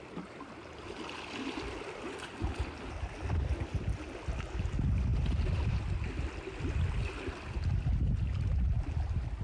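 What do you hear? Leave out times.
Wind buffeting the microphone in uneven low gusts over a steady wash of trickling shallow water.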